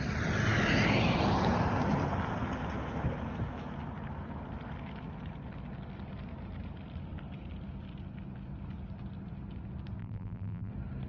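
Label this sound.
car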